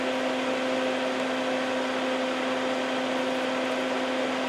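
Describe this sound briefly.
Solder fume extractor fan running steadily: an even whir with a constant hum.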